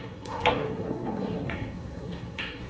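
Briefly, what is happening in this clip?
Sharp clacks of pool balls and cues striking in a billiard hall.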